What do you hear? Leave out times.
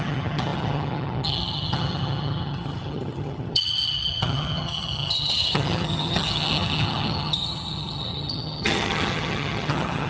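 A basketball being dribbled and bounced on a hard indoor court, with sneakers squeaking in short bursts as the players cut and defend. The bounces echo in the enclosed walled court.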